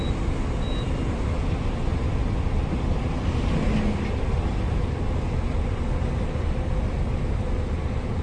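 Loaded goods truck running at cruising speed, heard from inside the cab: a steady low engine drone mixed with road and wind noise.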